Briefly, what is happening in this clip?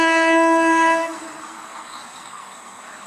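Eastern Railway EMU electric local train sounding its horn.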